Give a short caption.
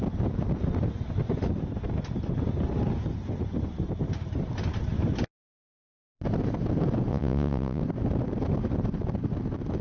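Motorcycle riding at road speed: wind rushing over the microphone on top of engine and road noise.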